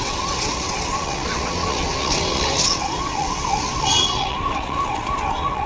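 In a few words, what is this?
siren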